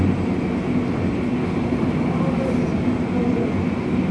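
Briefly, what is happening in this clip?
Steady low rumble and hum of an airport gate: a parked jet airliner and the ground machinery around it, with a jet bridge driving up to the aircraft.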